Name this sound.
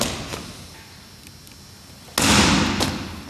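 prop impact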